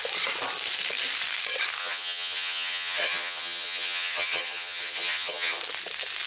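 Drumstick pieces, potato, sweet potato and raw banana sizzling in hot oil in a metal kadai, steady and hissing, while a metal spatula stirs them, clinking and scraping against the pan several times.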